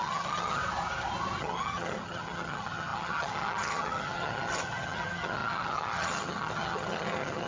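Emergency vehicle siren sounding over a steady low rumble. It gives a few quick up-and-down yelps in the first two seconds, then one long wail that rises and falls.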